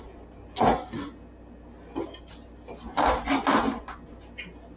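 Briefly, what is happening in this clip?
Chef's knife being forced down through the hard rind of a spaghetti squash, the blade and squash knocking against the cutting board in an irregular series of thuds, about a dozen in all.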